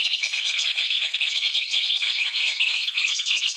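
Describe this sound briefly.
Dense, steady chorus of insects such as cicadas, a fast pulsing buzz.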